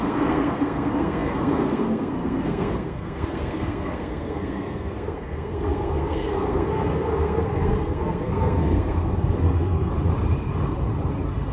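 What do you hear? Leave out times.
CAF metro train running through a tunnel, heard from inside the passenger car: a steady rumble of wheels and motors on the track.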